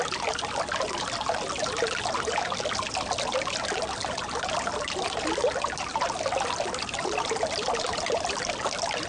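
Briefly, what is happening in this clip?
A brook babbling steadily: running water trickling with a dense, continuous patter of small splashes and bubbles.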